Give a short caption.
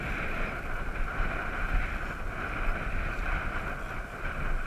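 Steady rushing noise of wind on the microphone and choppy river water moving around a small boat's hull.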